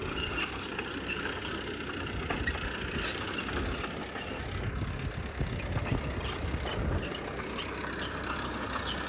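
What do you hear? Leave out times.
Diesel engines of heavy earthmoving machinery, a small bulldozer and dump trucks, running continuously.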